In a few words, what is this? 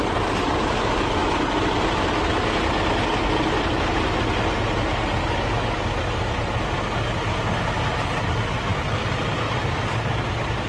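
truck engine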